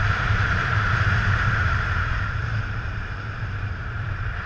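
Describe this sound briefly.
Wind rushing over the camera's microphone in paraglider flight.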